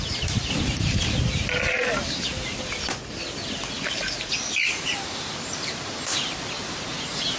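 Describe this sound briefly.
Chickens clucking in the background, with scattered short clinks and knocks of metal and ceramic kitchenware being handled.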